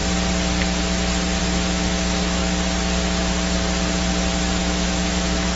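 Steady low electrical hum with several overtones under a faint even hiss: mains hum and noise from the sound system, with nothing else happening.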